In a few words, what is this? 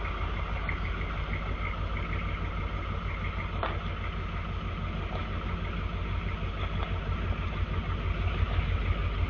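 truck engine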